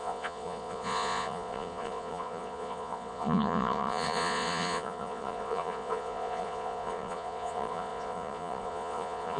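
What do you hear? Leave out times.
Scuba divers breathing on regulators underwater.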